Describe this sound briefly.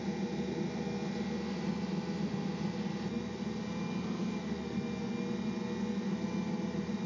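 Ankarsrum stand mixer running steadily: a constant motor hum as the rotating bowl carries bread dough around the roller, working in added flour during kneading.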